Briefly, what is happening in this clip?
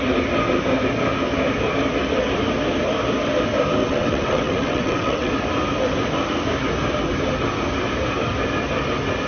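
Model train cars, a long string of loaded coal hoppers, rolling past on the track.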